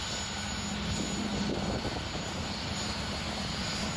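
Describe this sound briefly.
Embraer ERJ-145 regional jet taxiing, its two rear-mounted Rolls-Royce AE 3007 turbofans running at taxi power.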